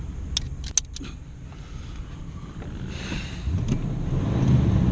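Car keys jangle and click at the ignition. About three seconds in, the car's engine cranks and catches, then runs loudly.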